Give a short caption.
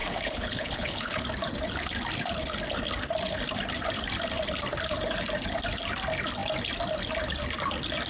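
Aquarium water bubbling and trickling steadily, with a constant fine crackle of small bubbles.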